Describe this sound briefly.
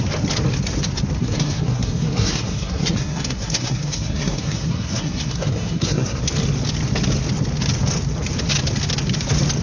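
Lada Niva driving off-road, heard from inside the cabin: a steady low engine drone under constant crackling and ticking from the tyres rolling over dry leaves and twigs on a dirt track.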